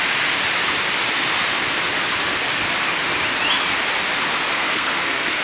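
Steady rushing of a rain-swollen forest stream, an even wash of water noise with no break, and a brief faint chirp about three and a half seconds in.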